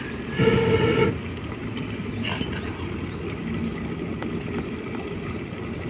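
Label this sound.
horn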